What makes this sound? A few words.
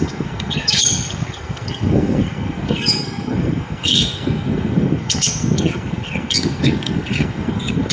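budgerigar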